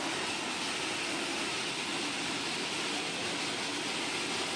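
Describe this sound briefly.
HTC Duratiq RX6 four-disc concrete floor grinder running and grinding a concrete floor.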